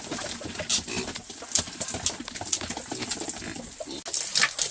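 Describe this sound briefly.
Piglets grunting and snuffling in a bamboo-floored pen, with water from a garden hose splashing onto the slats.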